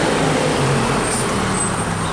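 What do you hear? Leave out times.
A Waste Management rear-loader garbage truck's engine running as the truck pulls out of a lot and turns toward the street.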